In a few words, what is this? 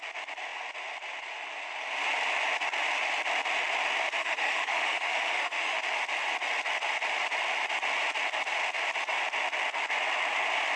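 radio static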